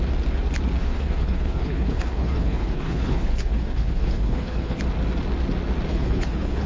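Car driving through a heavy downpour: a steady rush of rain and wet tyres over a low road rumble. Windshield wipers sweep about every second and a half.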